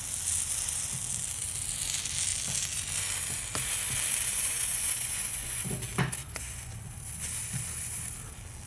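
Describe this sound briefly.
Soldering iron melting solder along the copper-foiled interior seams of a stained glass lamp shade: the flux and molten solder sizzle.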